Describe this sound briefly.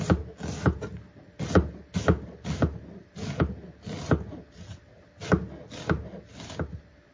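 Knife chopping on a wooden cutting board: a few scattered knocks.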